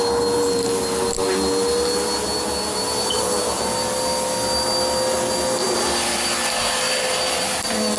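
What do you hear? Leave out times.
Upright vacuum cleaner running over carpet, a steady motor whine with a hiss of suction.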